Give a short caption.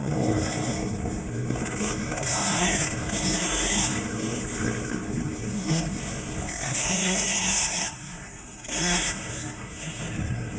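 Small 50cc two-stroke motocross bike engines revving, the pitch rising and falling again and again as the bikes accelerate and ease off around the track.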